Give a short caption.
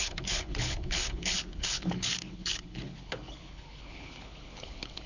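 Spanner worked rapidly back and forth on a bolt to loosen a tractor's steering-column plate.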